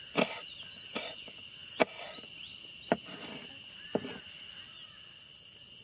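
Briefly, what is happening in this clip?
Cutting strokes.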